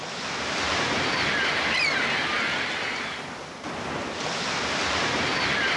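Ocean surf: waves washing in, fading up at the start and swelling twice, with a dip about three and a half seconds in. A short high falling call sounds once in each swell.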